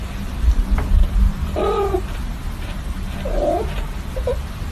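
A cat making a few soft, short mews, about two seconds in and twice more past the middle.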